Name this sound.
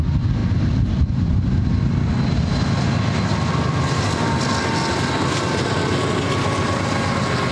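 freight train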